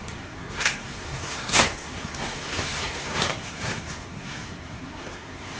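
Brown paper bag crinkling and rustling as it is handled and lifted out of a cardboard box: a few short crackles, the loudest about one and a half seconds in. A faint steady hum runs underneath.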